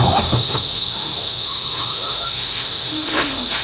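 Steady high-pitched insect chirring, with a brief thump near the start and faint distant voices.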